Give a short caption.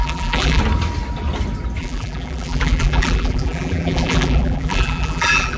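Wort running and dripping from a brew-in-a-bag grain bag into the stainless kettle as it is squeezed by gloved hands, coming in uneven surges with handling noise from the bag.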